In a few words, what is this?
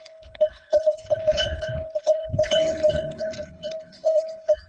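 camel bell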